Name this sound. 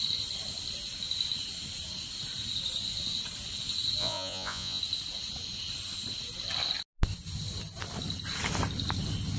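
cricket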